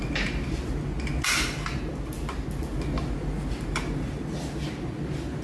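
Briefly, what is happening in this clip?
Caulking gun being loaded with a silicone sealant cartridge: scattered light clicks and clacks of the plunger rod and frame.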